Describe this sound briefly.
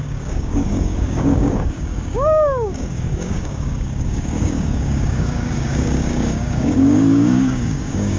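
Dirt bike engine revving up and falling back over and over as the bike is ridden hard on a motocross track.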